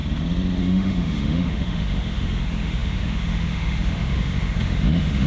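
Motorcycle engines running in a car park, with a rise and fall in revs about half a second in and again near the end as a bike is blipped and ridden off. Voices chatter behind.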